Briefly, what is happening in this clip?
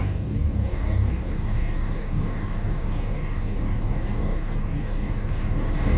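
Volvo B12M bus's 12.1-litre D12 six-cylinder diesel being revved in neutral while standing, engine speed rising and falling repeatedly. A few brief hisses cut in along the way.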